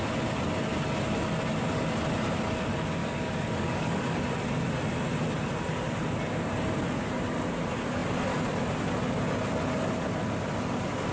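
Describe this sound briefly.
A John Deere S660 combine running steadily: a constant loud mechanical drone with a few faint, steady whines over it.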